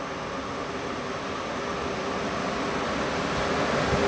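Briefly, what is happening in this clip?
Electric locomotive hauling passenger coaches approaching along the track, its running and rolling noise growing steadily louder as it nears.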